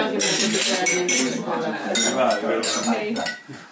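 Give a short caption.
Champagne flutes clinking against each other many times in a group toast, in quick irregular touches, amid overlapping voices.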